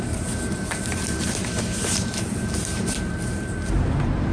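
Metal printing powder being sieved by hand: scattered light taps and clicks of the sieve and container. A low steady hum comes in about three and a half seconds in.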